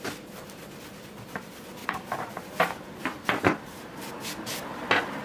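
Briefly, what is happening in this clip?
Long thin wooden rolling pin rolling out dough on a floured wooden tabletop: scattered light knocks and clicks, in small clusters, as the pin rolls and taps against the board.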